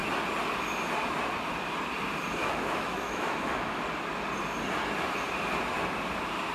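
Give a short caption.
St Petersburg metro train type 81-722.1 'Yubileyny' pulling out of the station.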